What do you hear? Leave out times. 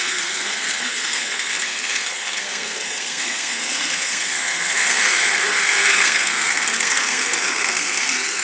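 Battery-powered Plarail toy train running on plastic track.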